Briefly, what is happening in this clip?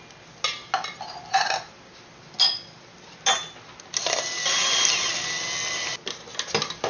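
A metal spoon scrapes and clinks against a can and a stainless-steel bowl.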